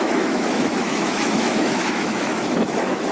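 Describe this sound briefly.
Cyclone wind and driving rain: a steady, unbroken rushing roar.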